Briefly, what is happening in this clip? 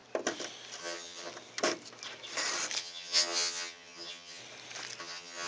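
Blue painter's tape being peeled off a car's grille surround and bumper, giving irregular crackles and short tearing sounds as it comes away, with crinkling as the used tape bunches up in the hand.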